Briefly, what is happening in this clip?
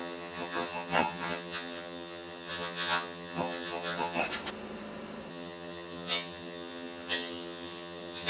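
Metal knife and pie server scraping and clinking against the pie tin and a glass plate as a slice of pie is cut and lifted out: scattered light scrapes and taps.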